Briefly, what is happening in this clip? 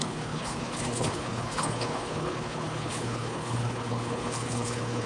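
Steady machine hum with several steady tones under it, with a few faint, scattered clicks.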